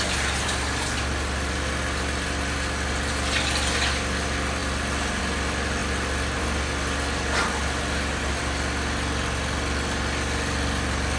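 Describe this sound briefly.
Twin-tub washing machine's electric motor running with a steady low hum.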